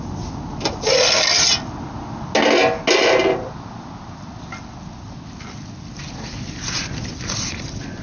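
A metal pot lid scraped off a large cooking pot, then set down on another pot with two ringing clanks a second later. Softer scrapes near the end as a wooden spatula stirs in the pot.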